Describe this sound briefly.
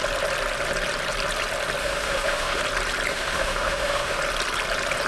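Steady, unbroken hiss of falling rain.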